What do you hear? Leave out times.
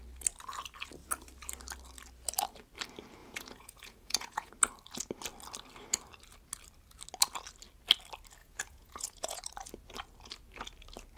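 A person chewing bubblegum.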